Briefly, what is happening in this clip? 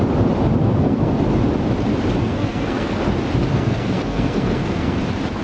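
Steady rain falling through tree leaves.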